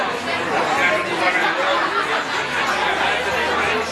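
Conversational chatter of many seated diners, several voices overlapping with no single clear speaker.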